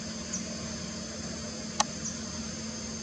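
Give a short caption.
Outdoor ambience: a steady high-pitched insect drone over a constant low hum.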